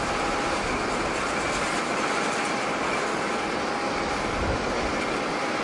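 Airliner's jet engines at climb power just after takeoff, a steady rushing roar with a thin steady whine above it. Gusts of wind buffet the microphone.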